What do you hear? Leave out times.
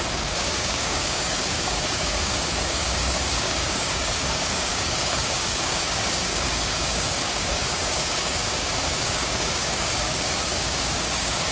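Steady rush of falling water: rain, and in the later part a man-made rock waterfall cascading into a rain-dimpled pond.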